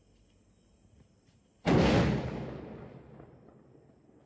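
A firecracker exploding with one loud bang about one and a half seconds in, its echo fading away over a second or so.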